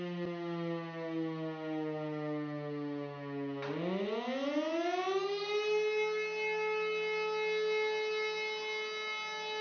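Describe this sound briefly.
Siemens E57 electric motor siren.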